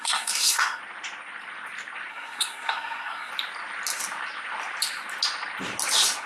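Two people eating freezer-hard ice cream fast from plastic tubs: scattered sharp clicks and scrapes of metal spoons against the tubs, with mouth noises of eating.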